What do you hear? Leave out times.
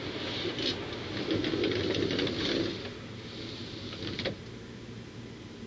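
Scraping and rustling as a person gets up and moves about, in two louder bursts with a few sharp clicks, over a steady low hum.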